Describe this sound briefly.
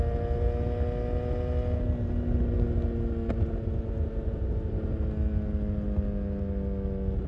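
BMW S1000R inline-four with an Akrapovic full exhaust under way, its engine note falling off and climbing again several times as the throttle closes and opens through bends.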